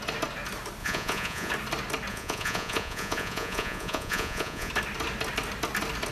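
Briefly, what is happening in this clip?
Old weight-driven pendulum clocks ticking.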